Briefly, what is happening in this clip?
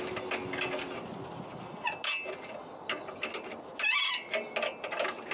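Ratchet spanner undoing the 13 mm bolts on a rusty exhaust coupling under a car.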